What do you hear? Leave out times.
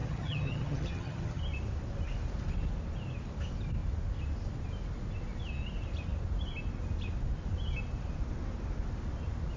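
Sparrows and starlings feeding, chirping in a steady scatter of short, high chirps, over a steady low rumble.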